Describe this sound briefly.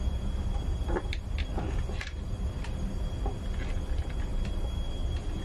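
Steel wire rope being hand-spliced around a thimble with a splicing spike.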